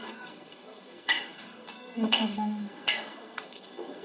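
Steel kitchen utensils clinking: a steel slotted spoon knocking against a steel kadhai and plate as roasted dry-date pieces are scooped out, about five sharp clinks roughly a second apart.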